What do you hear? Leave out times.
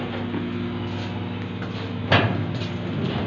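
Steady hum of ship's engine-room machinery made of several pitched tones, with four sharp knocks at irregular intervals.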